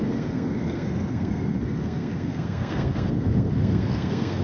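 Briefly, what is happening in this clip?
Wind buffeting the microphone over the steady wash of ocean waves breaking on the shore.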